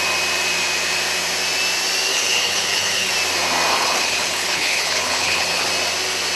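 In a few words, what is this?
circular saw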